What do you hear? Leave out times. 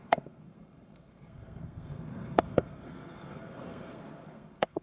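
Wind rushing loudly over a body-worn camera's microphone as a rope jumper free-falls and swings on the rope. The jumper lets out four long yells that rise and fall in pitch.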